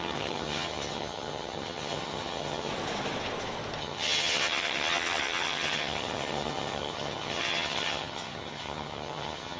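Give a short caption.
The four-cylinder Detroit Diesel Series 50 engine of a 1996 Nova Bus RTS-06 transit bus running steadily.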